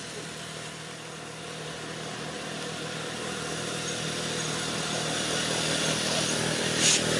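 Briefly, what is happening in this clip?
A motor vehicle passing by.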